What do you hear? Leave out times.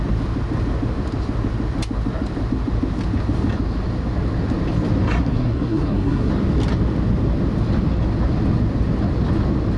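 Steady low rumble of a moving passenger train car heard from inside the coach, with scattered sharp clicks of the wheels passing over rail joints.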